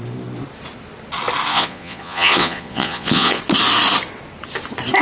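A calico cat hissing at a Doberman puppy in a string of short, sharp hisses, five or so over the last four seconds. A low growl trails off in the first second, and near the end a short, higher yelp comes from the puppy.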